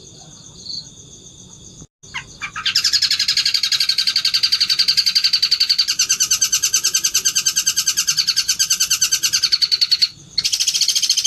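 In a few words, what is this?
shrike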